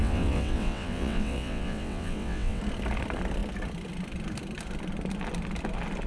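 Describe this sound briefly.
Mountain bike rolling down a dirt and gravel forest trail: steady tyre noise and low rumble.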